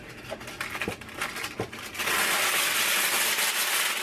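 Aluminum foil being pulled off its roll from the box, with a few light clicks of the box being handled at first. About two seconds in, loud, dense crinkling begins as the sheet unrolls and flexes.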